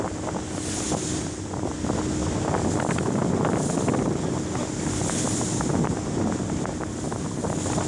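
Jet boat running at speed on a river: a steady engine drone under wind buffeting the microphone and water rushing past the hull.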